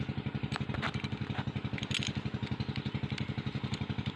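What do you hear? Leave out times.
A small engine runs steadily nearby with a low, even, fast pulsing.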